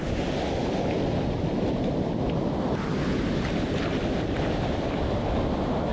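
Steady wind buffeting the microphone over the wash of surf breaking on the beach.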